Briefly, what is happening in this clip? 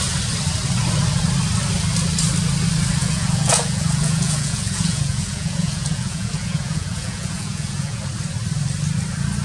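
A steady low rumble.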